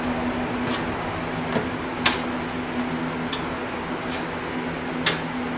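Kitchen room tone: a steady low hum over a soft hiss, with about six sharp, light clicks spread through it.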